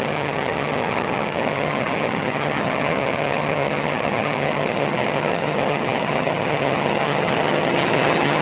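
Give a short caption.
Ocean surf breaking on a flat sandy beach: a steady wash of waves that slowly swells and eases.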